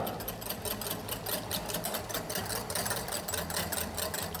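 Metal wire whisk beating egg yolks in a glass bowl, the wires clicking against the glass in a rapid, even rhythm. The yolks and a little vinegar are being whisked over heat until they foam and gain volume, the base for hollandaise sauce.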